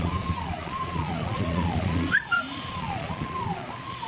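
Fire engine siren sounding a fast repeating wail. Each cycle holds a high note, then slides down, at about one and a half cycles a second.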